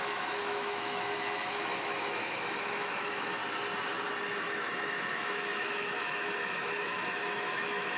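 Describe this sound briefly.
SuperFlow SF-600 flow bench running steadily, its motors drawing air through a CNC-ported Edelbrock cylinder head's intake port at 0.600-inch valve lift. It is a loud, even rush of air with a constant hum-like tone through it. The port is flowing about 306 CFM.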